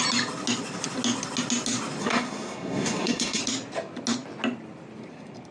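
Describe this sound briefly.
Wooden mallet striking a steel chisel into a log, in quick runs of sharp knocks separated by short pauses.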